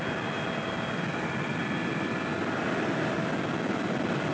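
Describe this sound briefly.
Helicopter engine and rotors heard from inside the cabin: a loud, steady drone with a constant whine over the rumble.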